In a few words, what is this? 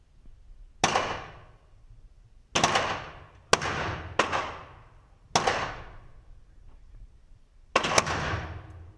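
rifle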